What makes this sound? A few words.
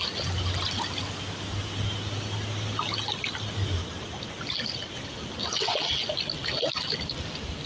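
water splashing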